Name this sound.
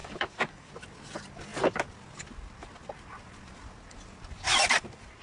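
wooden boards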